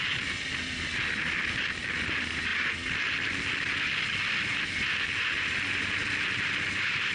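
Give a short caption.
Motorcycle riding slowly through traffic: a steady rush of engine and road noise.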